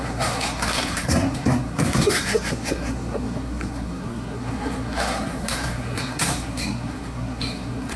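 A cat eating dry kibble from a bowl: a run of quick crunches and clicks as it chews, with a few louder knocks about a second and a half to one and a half seconds in.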